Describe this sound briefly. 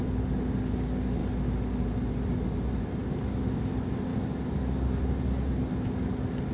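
Embraer 190 cabin noise by the wing over its GE CF34-10E engine on final approach.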